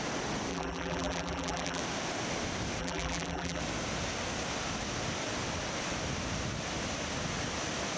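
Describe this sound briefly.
A fast, turbulent, silt-laden mountain river rushing below: a loud, steady roar of water.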